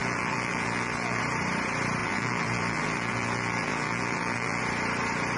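A small engine running steadily, with indistinct voices.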